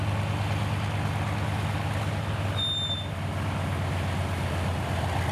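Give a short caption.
Antonov An-2's nine-cylinder Shvetsov ASh-62 radial engine running steadily at low power, a deep even throb, as the biplane taxis.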